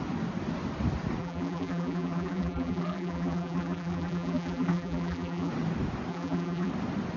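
Steady rushing of churning white water in a whitewater wave, an even roar of noise with no pauses.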